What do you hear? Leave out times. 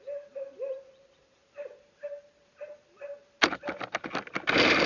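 Remote-controlled truck's electric motor whining in short, repeated throttle blips.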